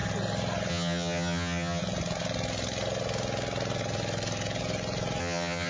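A motorboat's engine running steadily at an even speed, with a constant drone and no change in pitch.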